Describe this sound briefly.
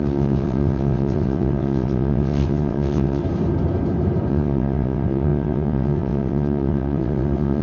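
Cabin noise inside a double-decker Green car of a JR East Tokaido Line electric train pulling into a station: a steady hum with rolling noise and a few sharp clicks from the wheels and rails.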